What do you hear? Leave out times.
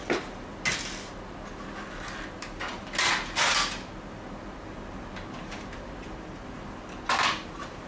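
Scattered clicks, knocks and rattles of plastic and sheet-metal printer parts being handled and fitted into the chassis of an HP LaserJet P3005 laser printer during reassembly.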